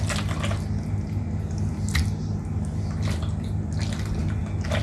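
Soft, wet squishes and a few light taps as spoonfuls of cheesy ricotta-coated ziti are dropped into a baking dish, over a steady low hum.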